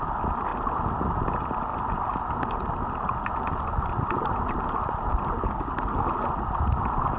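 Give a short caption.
Underwater noise picked up by a waterproof camera below the surface: a steady muffled water rush with irregular low thumps and scattered faint clicks.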